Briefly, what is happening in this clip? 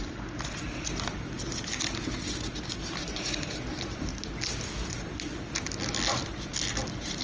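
Origami paper being folded and creased by hand: faint, irregular crinkling and rustling with scattered small crackles as the folds are pressed, over a low steady hum.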